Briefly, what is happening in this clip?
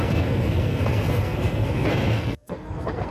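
Passenger train running, heard from inside a carriage at an open barred window: a steady low rumble with the clickety-clack of the wheels over rail joints.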